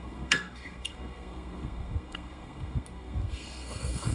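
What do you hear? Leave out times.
A person eating at close range.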